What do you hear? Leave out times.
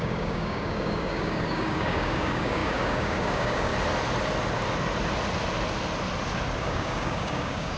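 Heavy trucks' diesel engines running and passing, with steady road traffic noise.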